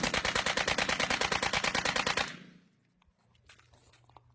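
Uzi-style submachine gun firing one long fully automatic burst of about two and a half seconds, rapid evenly spaced shots, with a short echo as it stops.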